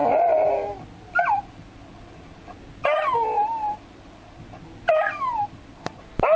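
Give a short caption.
A dog whining and yelping in about six short cries, each sliding down in pitch, the last one longer and lower. It is the sound of a dog both curious about and afraid of a robot cat.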